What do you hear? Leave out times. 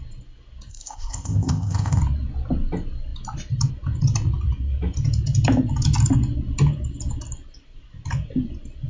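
Computer keyboard typing: irregular, fairly quiet keystroke clicks in quick runs with brief pauses, over a low rumble.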